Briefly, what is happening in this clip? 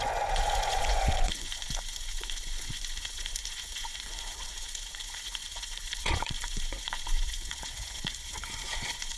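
Underwater ambience on a night dive.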